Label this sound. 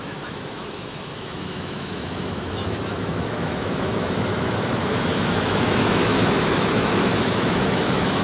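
traffic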